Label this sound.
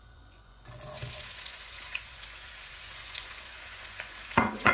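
frying onions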